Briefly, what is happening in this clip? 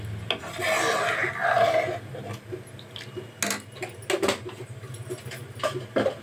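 Kitchen utensil noises over a steady low hum: scattered sharp clinks and knocks of metal cookware, such as a ladle against an aluminium kadai.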